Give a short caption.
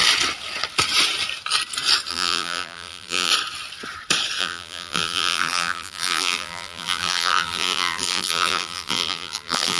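Woody cotton stalks being chopped with a short-handled hand tool.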